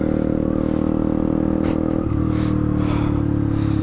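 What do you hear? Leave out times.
The single-cylinder four-stroke engine of a KTM 125 Duke, running with its exhaust dB killer removed, pulling at a steady pitch under way.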